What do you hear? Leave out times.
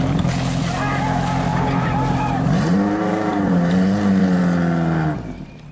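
Portable fire pump engine running steadily at high revs.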